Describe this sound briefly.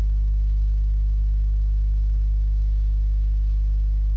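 Steady low electrical mains hum with a stack of evenly spaced overtones, and a few faint clicks.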